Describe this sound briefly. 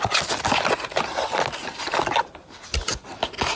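Small cardboard box being opened by hand: an irregular run of crackles, scrapes and tearing as the flaps and paper inside are pulled open.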